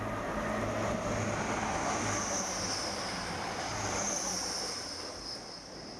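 Grand Central diesel passenger train passing at speed: a low engine drone and the rush of wheels on the rails, with a high whine above. The drone stops after about four seconds and the whole sound fades as the train moves away.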